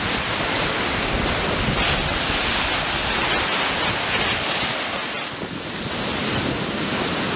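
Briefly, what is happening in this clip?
Sea surf breaking and washing up a sandy beach, a continuous rushing wash that swells and eases with the waves, with wind buffeting the microphone.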